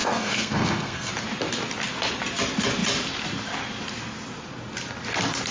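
Hands handling tools and a plastic tool case on a table: a run of irregular small clicks and knocks, the loudest a dull knock about a second in and another sharp knock near the end.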